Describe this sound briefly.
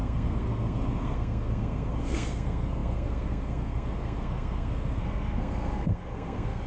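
Semi-truck diesel engine idling, heard from inside the cab as a steady low drone. A few sharp clicks or knocks stand out over it.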